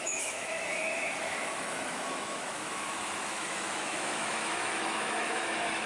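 Diesel engine and tyres of a Hino FG truck passing close by: a loud, steady rush of engine and road noise.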